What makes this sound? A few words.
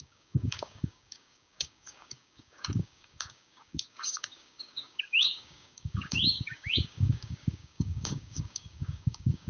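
arm strikes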